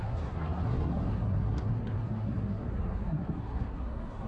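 Steady wind buffeting the microphone over choppy water at the shoreline.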